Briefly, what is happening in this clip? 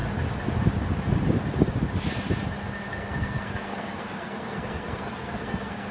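Marker pen writing on a whiteboard, with soft irregular taps and strokes and a few short high squeaks, over a steady hum.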